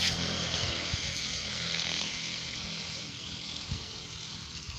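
Steady hiss of rain falling, with a low hum underneath, growing fainter over the last couple of seconds.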